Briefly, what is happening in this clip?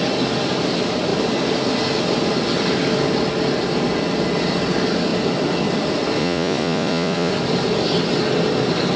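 Steady turbine whine over a broad rumble from an Airbus A320 being pushed back by a tug, with several high tones held throughout.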